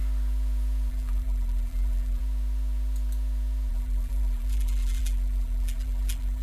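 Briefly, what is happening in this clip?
Steady low electrical hum throughout, with a few faint scattered computer keyboard and mouse clicks as code is edited.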